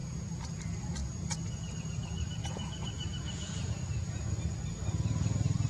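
Outdoor ambience: a steady low rumble that grows louder near the end, a constant thin high-pitched whine, a few faint clicks, and a short rapid trill of high ticks between about one and a half and three and a half seconds in. There is no clear monkey call.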